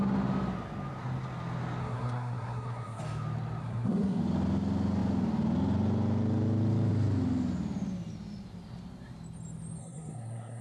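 Fire truck's diesel engine running, revving up and easing back down about halfway through.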